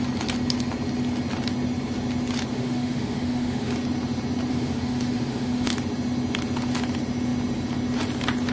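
Light scattered clicks and handling noises as a handheld plastic bag sealer is pressed and moved along the edge of a snack bag, over a steady low hum.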